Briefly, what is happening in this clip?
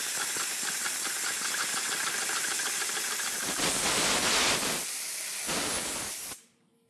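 Hardware-store steam engine running on compressed air: a steady hiss of air escaping through its copper pipework, with fast, even pulses from the piston strokes. It grows louder briefly.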